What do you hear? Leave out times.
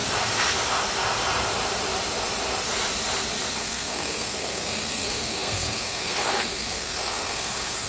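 Airbrush spraying paint.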